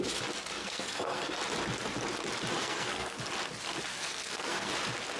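Tissue-paper packing rustling and crinkling as hands dig through it inside a cardboard box, with a sharp knock at the very start.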